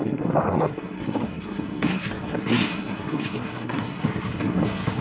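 Metal shopping cart rolling and rattling over parking-lot pavement and sidewalk as it is pushed, with a few short hissing gusts of wind about two and three seconds in.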